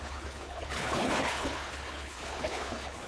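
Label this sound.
waves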